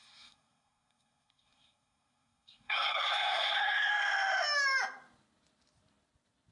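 Rooster crowing once: a single loud call about two seconds long, starting about three seconds in and dropping in pitch at the end.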